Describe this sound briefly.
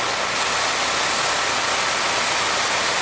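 Fire apparatus diesel engines and fire pumps running steadily at high idle.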